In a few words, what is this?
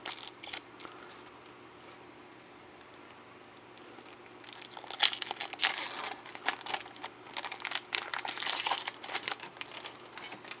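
card pack wrapper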